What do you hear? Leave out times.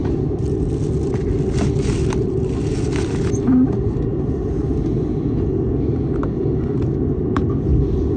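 Steady low hum of a Seibu 001-series Laview train car standing at the platform, with a few sharp clicks and rustles from the seat-back tray table and items being handled.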